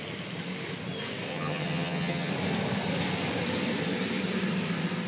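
Steady engine hum over a broad rushing noise, growing louder about one and a half seconds in.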